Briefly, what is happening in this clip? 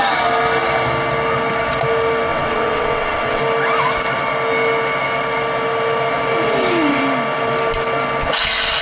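Merkur 34C safety razor with a Concord blade scraping through shave butter on a stubbled scalp in slow, faint strokes with scattered light clicks, the blade tugging on the stubble.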